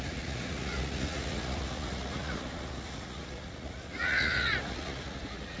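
Atlantic surf breaking and washing up the beach, with wind buffeting the phone's microphone. A brief high-pitched call rises above it about four seconds in.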